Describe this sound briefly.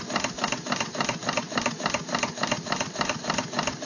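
Stuart No. 9 model single-cylinder slide-valve mill engine running on live steam, its exhaust and motion beating fast and evenly.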